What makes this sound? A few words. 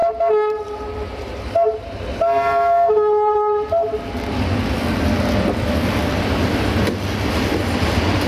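freight train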